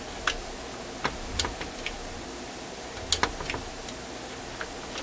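Light metallic clicks and ticks at irregular intervals as the levers of a Marconi fold-out record player's automatic shut-off mechanism are moved by hand. They are working against a spring that is pulling hard on the mechanism.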